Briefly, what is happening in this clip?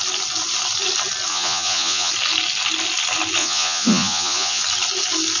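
Refined oil sizzling steadily in a wok.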